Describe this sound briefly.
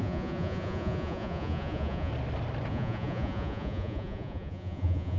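The small-block V8 crate engine of a 602 Sportsman dirt-track race car, heard from inside the cockpit at racing speed.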